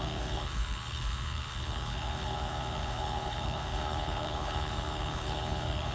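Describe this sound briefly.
Tattoo machine running steadily, a constant electric hum, as it lines a design on practice skin.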